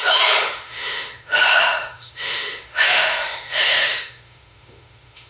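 A woman's hard, breathy gasps while she presses a heavy barbell on a bench: about six quick breaths in and out over four seconds, under strain.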